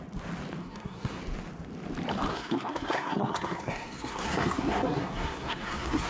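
Water splashing close beside a float tube: a hooked trout thrashing at the surface as it is brought in, with irregular splashes starting about one and a half seconds in, the biggest one about three seconds in.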